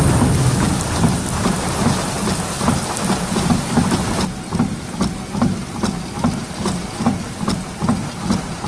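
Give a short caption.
Rain falling, with a low rumble underneath.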